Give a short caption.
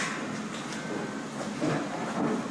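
Rotating cabinet section of a red birch entertainment unit turning on Reversica swivel hardware, giving a few faint knocks and clicks.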